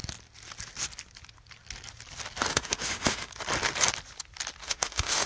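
Irregular close rustling and crackling with scattered clicks: handling noise from the phone being moved about and rubbed near the microphone.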